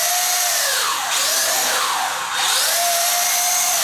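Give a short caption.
Small quadcopter drone's electric motors and propellers whining, the pitch rising and falling as the drone manoeuvres.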